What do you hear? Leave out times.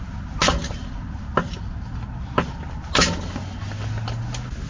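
A blade chopping into wood: about seven sharp blows at uneven intervals.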